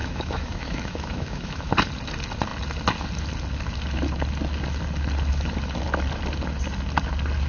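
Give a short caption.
Pieces of fish deep-frying in a skillet of hot oil: a steady sizzle with scattered sharp pops.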